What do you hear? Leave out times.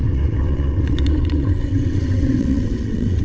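Cyclocross bike ridden over rough ground: steady low wind rumble on the microphone, with scattered knocks and rattles from the bike.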